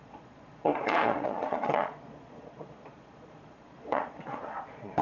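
Plastic case of an Atari 410 cassette program recorder knocking and rattling as it is handled and opened: a burst of clatter about a second in, then two sharp knocks near the end.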